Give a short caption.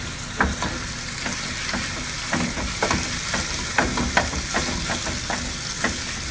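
Ground meat sizzling as it browns in a frying pan, with irregular knocks and scrapes of a wooden spoon against the pan as the meat is stirred and broken up.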